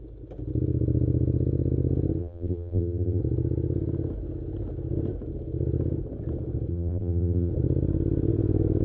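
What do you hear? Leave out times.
Honda NC700's parallel-twin engine idling.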